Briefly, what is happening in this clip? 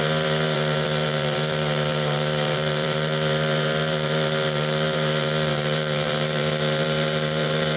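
Salem Master 18-inch 58cc two-stroke chainsaw running steadily at full throttle under load, ripping lengthwise through a cedar beam.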